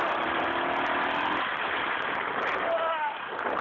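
ATV engine running under a loud, rough rushing noise on a low-quality camera microphone, with sharp handling clicks and a short rising tone about three seconds in.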